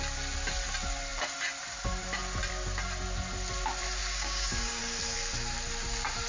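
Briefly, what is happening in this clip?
Chopped onions sizzling in hot oil in a kadai, with a spatula stirring and scraping against the pan in scattered clicks.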